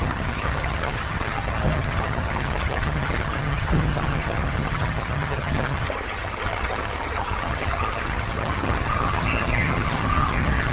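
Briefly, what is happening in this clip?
Steady rushing of a nearby stream.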